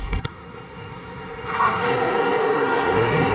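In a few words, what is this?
vehicle horn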